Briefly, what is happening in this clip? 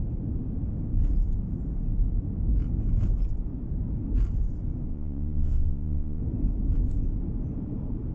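Steady low rumble of a car's engine and tyres on the road, heard from inside the moving car's cabin, with a few faint ticks scattered through.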